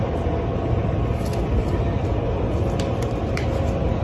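Steady low background hum, with a few faint clicks about halfway through and near the end.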